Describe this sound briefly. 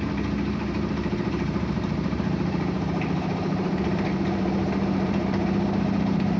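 Miele W 2597 front-loading washing machine in the intermediate spin of a cottons 75°C programme: a steady machine hum that gradually grows louder.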